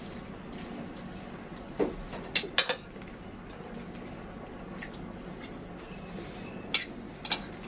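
Metal spoons clinking and scraping on plates of food as two people eat: a few sharp clinks about two seconds in, one around five seconds, and another pair near the end, over a low steady room hum.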